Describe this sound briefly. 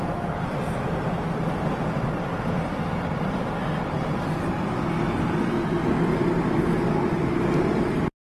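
Steady road and engine rumble heard from inside a vehicle's cabin at highway speed.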